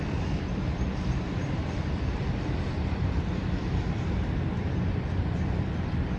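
Steady low rumble of outdoor background noise with a faint hiss above it, and no distinct events.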